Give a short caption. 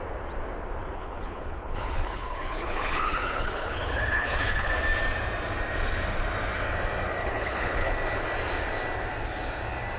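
Boeing 737 jet engines spooling up.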